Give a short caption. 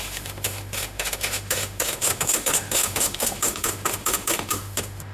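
Wire whisk beating runny egg, sugar and oil cake batter in a glass bowl, its wires clicking rhythmically against the glass.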